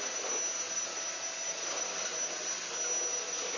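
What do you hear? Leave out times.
Vacuum cleaner motor running with a steady high whine.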